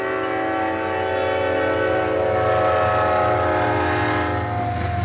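CSX freight diesel locomotive's multi-chime air horn blowing one long, loud blast as it crosses the road, dipping slightly in pitch near the end as the locomotive goes by. Under it is the low rumble of the locomotive and the train's wheels.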